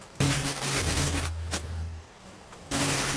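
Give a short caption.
Vertical form-fill-seal packaging machine cycling.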